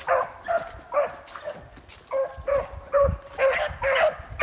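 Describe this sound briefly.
Two beagles baying as they run a scent trail, giving rapid repeated calls that overlap at times.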